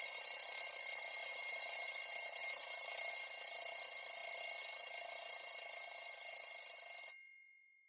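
A bell alarm ringing continuously and high-pitched, stopping about seven and a half seconds in with a short ring-out.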